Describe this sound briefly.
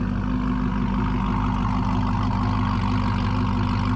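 Lingenfelter Magnuson-supercharged C8 Corvette's 6.2-litre V8 idling steadily.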